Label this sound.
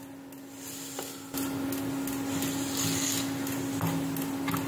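power supply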